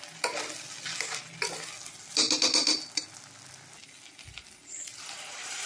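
A steel spoon stirring and scraping a frying dal-and-rice mixture in an aluminium pressure cooker, with separate clinks against the pot and a quick run of clinks about two and a half seconds in. Near the end water is poured in from a bottle, a rising hiss over the sizzling mixture.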